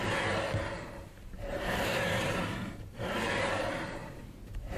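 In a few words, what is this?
rubbing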